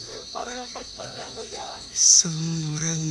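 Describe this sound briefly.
Steady high-pitched chorus of insects, with people's voices talking underneath.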